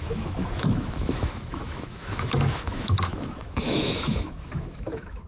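Irregular knocks and clatter aboard a small fishing boat over low wind and water noise, with a short hiss about three and a half seconds in.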